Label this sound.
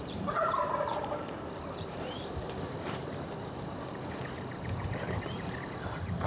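turkey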